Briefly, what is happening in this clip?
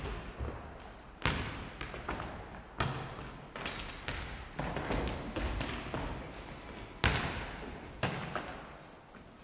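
A short referee's whistle blast opens the point.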